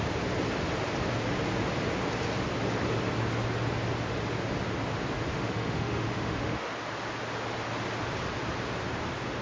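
Strong, turbulent wind rushing over the microphone and through the spinning blades of a small homemade wind turbine, a steady whooshing rush. A low hum under it fades about six and a half seconds in and comes back near the end.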